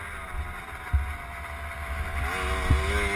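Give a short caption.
KTM SX50 youth motocross bike's small single-cylinder two-stroke engine, heard from an onboard camera, revving up and dropping off again and again as it is ridden around a dirt track.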